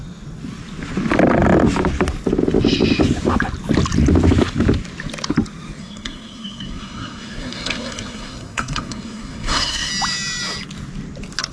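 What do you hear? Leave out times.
Water splashing around a kayak.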